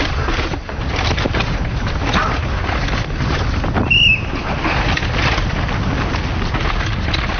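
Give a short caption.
Helmet-camera audio of a Pivot downhill mountain bike running a rough dirt race course at speed: steady wind buffeting the microphone, with a constant clatter of knocks and rattles from the bike over roots and rocks.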